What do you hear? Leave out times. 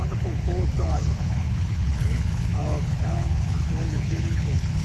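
Production sedan race car engines running at low revs, a steady deep rumble, with a voice talking over it.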